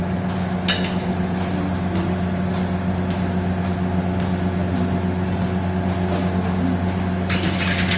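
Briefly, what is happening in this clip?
A steady low machine hum, with a few scattered light clicks and knocks.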